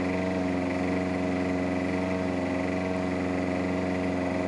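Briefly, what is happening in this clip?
Small lawn mower engine running steadily at a constant speed without load.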